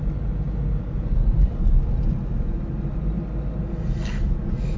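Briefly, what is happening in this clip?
Steady low rumble of a car's engine and tyres on the road, heard from inside the cabin while driving.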